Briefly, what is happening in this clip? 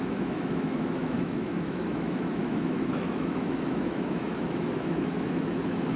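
MARTA rapid-transit train pulling slowly into an underground station.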